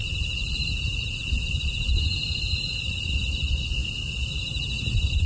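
Grass insects chirping in a steady night chorus: several trills at different high pitches, one of them pulsing fast and very high. An irregular low rumble sits under it and grows stronger near the end.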